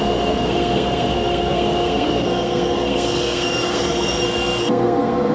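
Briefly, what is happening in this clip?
Table saw running steadily while ripping a board into thin strips, a constant drone with a high whine.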